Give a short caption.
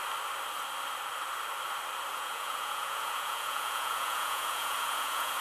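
Steady rushing airflow and hiss on a radio-controlled model plane's onboard camera in flight, swelling and easing gently in level.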